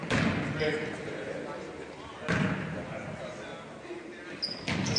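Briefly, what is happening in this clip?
Basketball game sounds in a gym.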